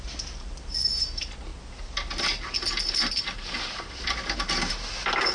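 Metal keys and a steel lock-pick tool clinking and jingling as they are handled and laid on the table, in three clusters of light clicks with short metallic rings.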